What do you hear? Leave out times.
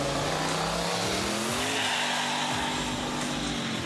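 Race car engine revving hard.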